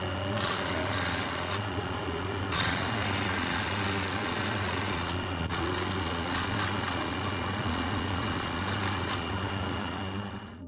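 A curly birch pipe piece pressed against a spinning motor-driven sanding disc: a steady hiss of wood being sanded over the motor's hum, dropping out briefly three times as the piece is lifted off. Near the end the sanding stops and a loud thunk follows.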